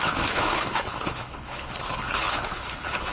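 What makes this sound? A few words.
packaging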